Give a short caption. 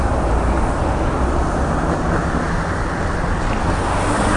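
Steady rush of wind over the microphone mixed with road and car-traffic noise while riding a fixed-gear bicycle along a city street.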